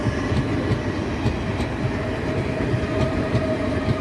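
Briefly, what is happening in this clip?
Passenger coaches of a train rolling past close by, their wheels clattering over the rail joints in a steady clickety-clack.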